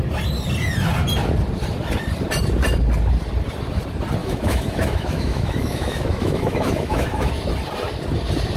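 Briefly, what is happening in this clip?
Narrow-gauge steam train's carriages running along the track: a steady low rumble with frequent clicks and knocks of the wheels over the rails.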